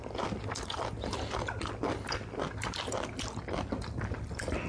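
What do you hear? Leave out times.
People eating at close range: chewing and crunching crisp food, with many sharp little clicks throughout.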